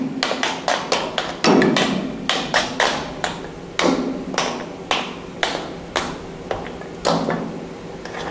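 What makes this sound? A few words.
tap shoes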